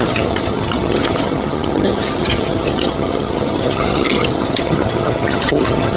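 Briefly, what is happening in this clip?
A person chewing a mouthful of chicken parm sub, with small wet mouth clicks and faint crunches.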